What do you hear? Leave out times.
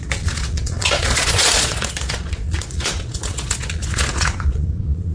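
Plastic candy wrapper crinkling and rustling as it is cut and pulled open by hand.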